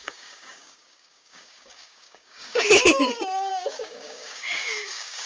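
A person's voice making a loud, wavering non-verbal sound, like a giggle or squeal, starting about two and a half seconds in. Two sharp clicks come at its onset, and a short higher sound follows near the end.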